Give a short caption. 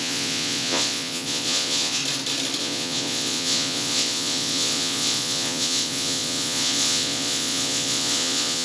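Arc welding steel.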